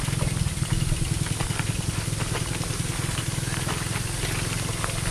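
An engine running steadily with a low hum that fades slightly, with scattered light clicks.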